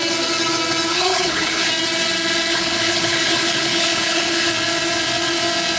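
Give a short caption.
Quadcopter drone's propellers humming steadily in hover, one even multi-tone whine.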